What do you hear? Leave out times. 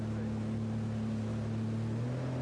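Speedboat engine running at speed under way, a steady drone over a continuous hiss.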